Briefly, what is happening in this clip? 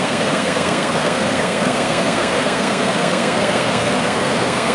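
Small mountain stream rushing over a rocky cascade: a steady, even rush of water.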